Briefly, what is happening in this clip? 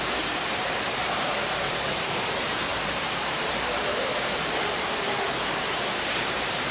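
Steady, even rushing noise like running water, unchanged throughout.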